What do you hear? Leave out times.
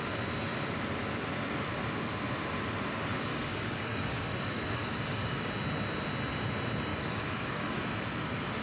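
Three-phase induction motor driving a secondary chilled-water pump, running steadily: a loud even machine noise with a constant high whine.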